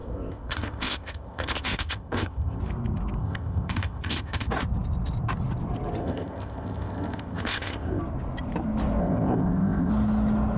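Clinks and knocks of metal on metal as an air-cooled VW crankshaft with its connecting rods still on is lifted from the engine case and turned over by hand, the rods clanking against the crank, over a steady low hum. A second steady hum comes in about nine seconds in.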